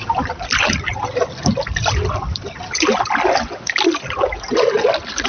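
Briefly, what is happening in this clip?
Canoe paddle strokes in calm lake water: a few irregular splashy dips of the blade, with water trickling and dripping off it in between.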